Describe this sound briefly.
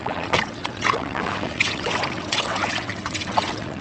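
Repeated splashes of someone wading through shallow water, over the steady low hum of an engine.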